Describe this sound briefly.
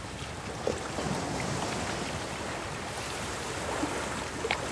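Small sea waves washing and splashing against shoreline rocks, the wash rising and falling in several surges.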